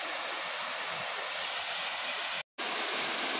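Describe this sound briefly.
Small waterfall spilling down a rock face, a steady rush of falling water.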